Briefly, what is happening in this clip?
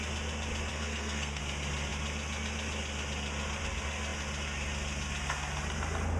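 Belt-driven circular sawmill cutting a log. The big blade runs through the wood as the carriage feeds the log, over the steady drone of the machinery driving the mill.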